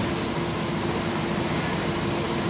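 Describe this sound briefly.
Bluedog BDG-8L copper wire granulator running steadily while chopping coax cable and separating out the copper: a loud, constant machine noise with a steady hum.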